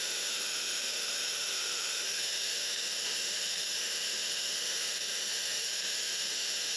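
Loud, steady hiss of FM radio static from a Philco micro system's speakers, tuned to 87.5 FM with no station: the sign that the set has powered on.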